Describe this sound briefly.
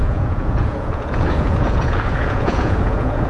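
Wind rushing over the microphone while riding a bicycle through city streets.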